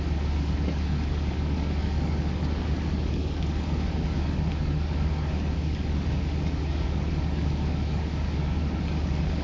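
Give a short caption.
Mazda MX-5 Miata's 1.8-litre four-cylinder engine running steadily on the move, heard from inside the cabin, under a steady hiss of rain and tyres on a wet road.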